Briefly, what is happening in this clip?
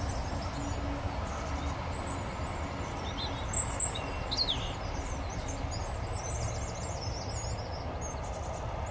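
Distant container freight train rumbling steadily past, slowly fading away. Songbirds chirp over it a few times.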